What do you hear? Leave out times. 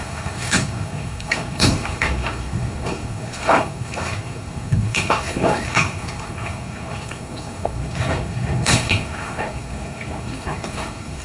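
A serving spoon stirring a creamy chopped fruit and potato salad in a glass bowl: soft wet scrapes with irregular clicks of the spoon against the glass, a few of them louder knocks.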